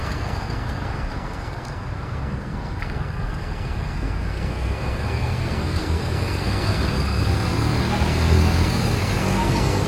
Soundwalk around Chigorodó's market place.
By the time the recording was made the market was already closing down. There wasn't any pre-established route. It was more a derive exercise in which I followed my ears everywhere.
Zoom H2n with a DIY stereo headset with Primo E172 mic capsules.
The entire collection of Chigorodó's recordings on this link